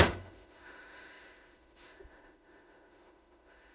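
Microwave oven door pushed shut by hand, latching with a single sharp thunk. A faint click follows about two seconds later.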